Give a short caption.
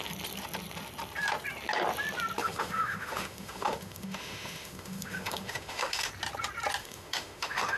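Scattered clicks and knocks of a screwdriver and metal parts as a mixer grinder's motor is unscrewed from its metal housing, with hens clucking now and then in the background.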